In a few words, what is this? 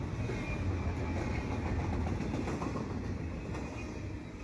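freight train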